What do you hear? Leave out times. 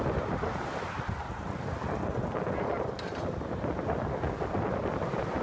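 Wind rushing and buffeting over the microphone of a camera moving with a cyclist, mixed with the steady noise of car traffic in the lanes alongside.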